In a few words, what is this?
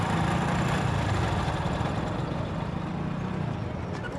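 street ambience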